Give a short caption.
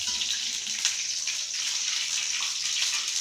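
Hot oil sizzling steadily in a wok as food deep-fries, with a few sharp clicks of a metal strainer and spatula against the pan.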